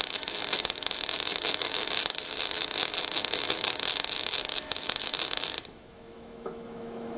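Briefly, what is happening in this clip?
MIG welding arc crackling and spitting steadily as 0.023 in ER70S-6 solid wire is run without shielding gas, the arc unshielded and throwing sparks.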